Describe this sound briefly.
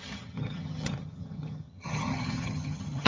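A man snoring loudly: three long, rattling snores one after another.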